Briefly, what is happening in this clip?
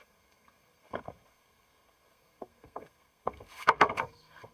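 Wooden boards knocking and scraping against each other and against a log rafter and stones as they are laid and shifted into place.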